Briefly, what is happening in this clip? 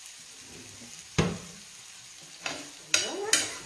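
Potato gnocchi being stirred in a frying pan of simmering sauce: a utensil scrapes and knocks against the pan in irregular sharp clacks over a steady sizzle.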